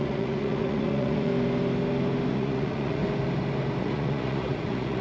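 Classic Ford Falcon-family V8 heard from inside the cabin, running steadily at cruising speed with a steady engine drone and road noise.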